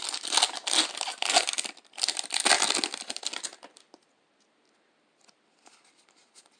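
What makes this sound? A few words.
card pack wrapper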